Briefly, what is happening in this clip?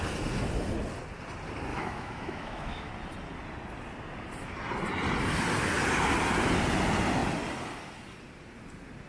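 North Sea waves breaking on a sandy beach and washing up the shore, in two surges.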